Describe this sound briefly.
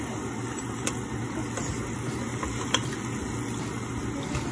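Churros deep-frying in hot oil, a steady bubbling sizzle, with a few sharp clicks of a metal slotted spoon against the pot as they are turned.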